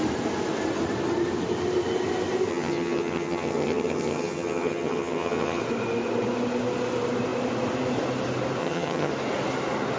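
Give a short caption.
Electric commuter train running on the rails, its motors whining in a slowly rising pitch as it accelerates, over steady wheel and rail noise.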